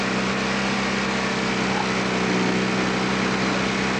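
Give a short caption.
Allis-Chalmers HD5 crawler loader's Detroit Diesel 2-71 two-stroke engine running steadily as it works.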